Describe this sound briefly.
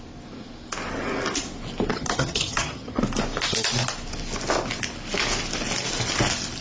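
Thin plastic shrink wrap crinkling and crackling as it is cut and peeled off a boxed smartphone.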